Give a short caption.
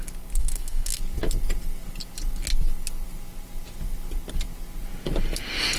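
Small plastic Lego hinge bricks and clips clicking and tapping irregularly as they are handled and pressed together, with a few slightly longer rattles, over a faint steady hum.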